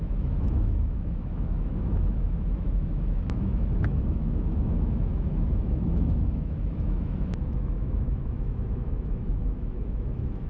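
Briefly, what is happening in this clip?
Car driving along a paved road, heard from inside the cabin: a steady low rumble of engine and tyre noise.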